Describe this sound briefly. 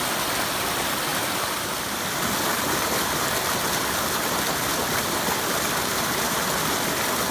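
Floodwater in a swollen creek rushing and churning over rock slabs as whitewater: a loud, steady rushing that shifts slightly in level a few times.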